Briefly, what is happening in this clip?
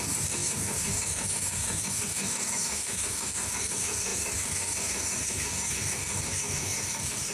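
HighTex 7273CNC heavy-duty programmable pattern sewing machine stitching stiff winch-strap webbing with very thick thread: a fast, even rhythm of needle strokes that runs on steadily.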